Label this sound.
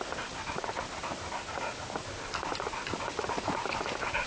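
footsteps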